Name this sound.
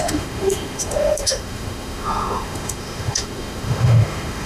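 cream jar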